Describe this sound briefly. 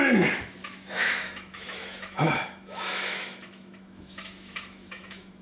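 A man grunting and groaning with effort through a set of heavy behind-the-neck lat pulldowns. There are about a dozen strained vocal bursts, several sliding sharply down in pitch, with breaths between them.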